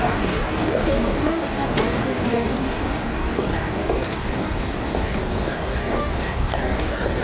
Berlin: Vermessungspunkt Friedelstraße / Maybachufer - Klangvermessung Kreuzkölln ::: 06.10.2012 ::: 02:16